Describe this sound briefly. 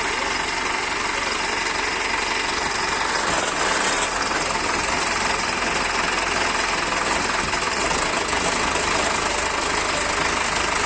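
Tractor engine running steadily while driving a tractor-mounted post-hole auger that bores into the soil, the engine note shifting slightly as the auger works deeper.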